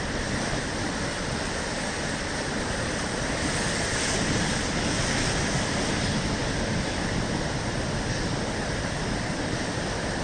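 Ocean surf breaking over a reef: a steady wash of waves that swells a little around the middle.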